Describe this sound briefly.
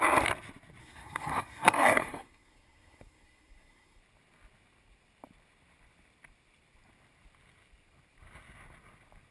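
Fly rod and line swishing in a cast, in two clusters of short loud bursts.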